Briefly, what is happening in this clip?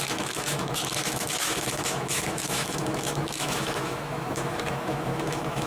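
Plastic packet of chocolate-cream wafer rolls crinkling and tearing open in gloved hands, faint.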